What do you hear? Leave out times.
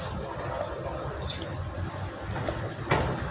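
Dry fallen leaves crackling and rustling with scattered light clicks, with a few faint, brief bird chirps.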